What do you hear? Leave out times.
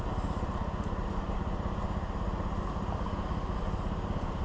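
A steady low mechanical drone, like a running engine or machine.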